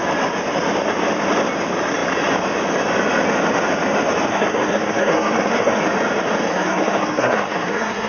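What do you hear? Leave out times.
Freight train of covered hopper cars rolling past at a grade crossing: a steady rumble and clatter of wheels on rail.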